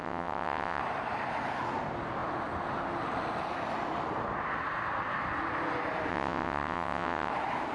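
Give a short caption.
Motorway traffic of lorries and cars passing.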